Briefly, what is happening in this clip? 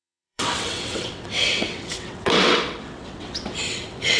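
Dishes and kitchenware clattering as they are handled at the sink.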